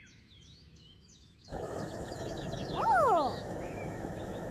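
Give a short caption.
Birds chirping.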